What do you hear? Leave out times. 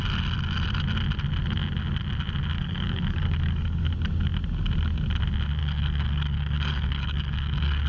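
Ultralight aircraft's engine and propeller droning steadily in flight, heard from inside the open-framed cockpit with airflow noise, the low drone shifting slightly a few times as the power changes.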